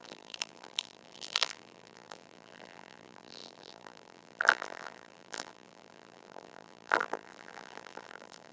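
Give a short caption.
A power saw's motor winding down after being switched off.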